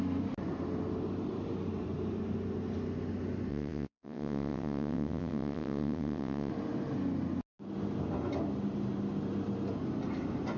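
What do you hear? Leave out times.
Caterpillar 330C hydraulic excavator's diesel engine running steadily under load while it works a demolition shear.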